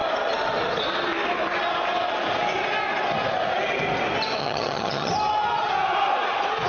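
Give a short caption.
Basketball game in a gym: players' and crowd's voices and shouts with a ball bouncing.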